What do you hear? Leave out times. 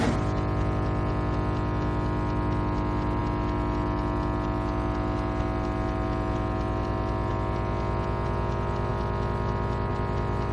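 Steady electrical mains hum with a ladder of overtones, at a low level and unchanging.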